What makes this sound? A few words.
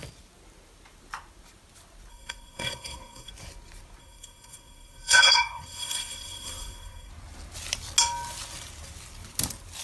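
leaves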